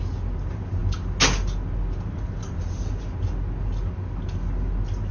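Eating fried chicken: small crunching and chewing clicks scattered throughout, with one sharp knock about a second in, over a steady low hum.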